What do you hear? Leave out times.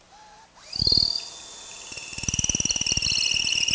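Cordless drill boring into mahogany with a long half-inch bit through a clamped wooden drill guide, with a high-pitched squeal.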